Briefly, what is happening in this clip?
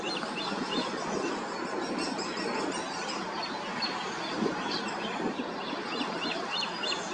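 Birds singing over a steady background rush.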